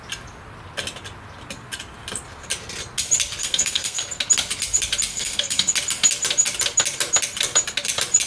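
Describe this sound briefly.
Lock-pick snap gun fired over and over into a door's deadbolt keyway: a rapid run of sharp metallic clicks as its needle snaps the pin tumblers.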